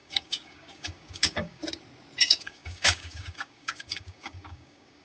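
A metal paint tin's lid being pried open with a screwdriver: a run of small metallic clicks and knocks, the sharpest about three seconds in.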